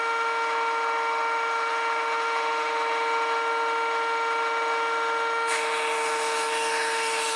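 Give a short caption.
Benchtop jointer running with a steady motor whine, while a solid oak board is fed over its cutterhead.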